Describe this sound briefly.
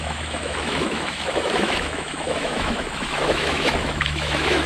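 A person wading through a shallow river, the water splashing around the legs with each stride.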